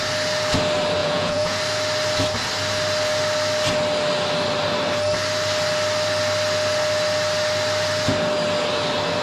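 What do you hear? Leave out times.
Vacuum cleaner motor.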